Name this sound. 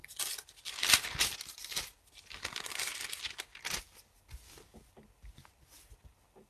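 book pages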